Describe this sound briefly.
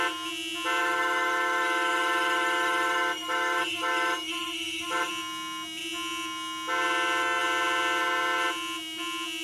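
Many car horns honking at once in a traffic jam. Mostly long held blasts with brief breaks, and bursts of quick toots in between, over a faint low rumble of traffic.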